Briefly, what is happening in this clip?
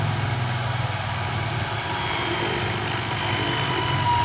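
Corded electric hand drill, mounted in a homemade drill-press stand, running and drilling into a metal part.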